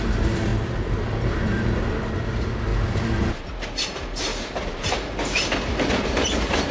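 A freight train of covered hopper cars rolls past with a steady rumble. About three and a half seconds in, this gives way to a diesel-hauled passenger train whose wheels clack rapidly and irregularly over the rail joints.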